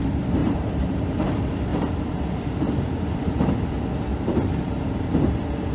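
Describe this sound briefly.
JR Central KiHa 75 diesel railcar running along the line, heard from the front of the train: a steady running rumble with the wheels clicking over rail joints and points at irregular intervals.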